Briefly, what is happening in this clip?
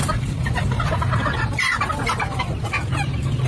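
Roosters clucking and calling in short, scattered notes.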